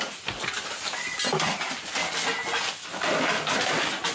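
Rubbish being rummaged through and stuffed into a woven sack: plastic bags and odds and ends rustling and clattering, loudest about one and a half seconds in.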